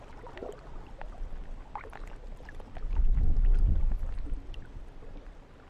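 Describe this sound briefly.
Small lake waves splashing in irregular surges, with gusts of wind rumbling on the microphone now and then.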